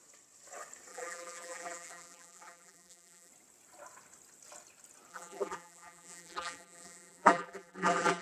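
Tomato paste wash pouring steadily from a plastic jerry can into the stainless steel boiler of an Air Still Pro. Near the end, two louder knocks as the plastic can is set down.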